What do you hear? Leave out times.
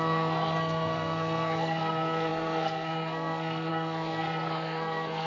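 Leaf blower running steadily at high speed, blowing leaves and grass clippings along a concrete path, with an unchanging engine pitch.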